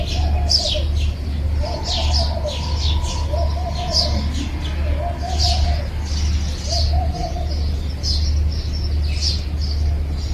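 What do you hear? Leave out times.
Small birds chirping and twittering throughout.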